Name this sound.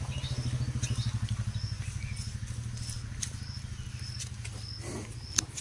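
footsteps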